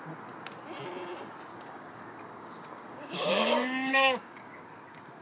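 Alpine goat bleating once, a single call of about a second starting about three seconds in, rising in pitch at the start and then held.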